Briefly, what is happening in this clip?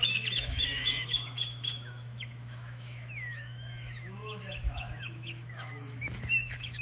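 Several wild birds singing and calling together, a busy mix of quick chirps and short arched whistled notes, over a steady low hum.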